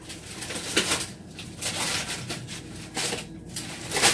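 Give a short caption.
Cookware and utensils being handled: irregular rustling and scraping in short bursts.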